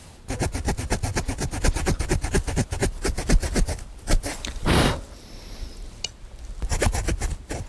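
Small folding multitool saw blade cutting down into the end grain of a soft poplar stick: a fast, even run of rasping saw strokes, a single louder, brief burst about five seconds in, then a few more strokes near the end.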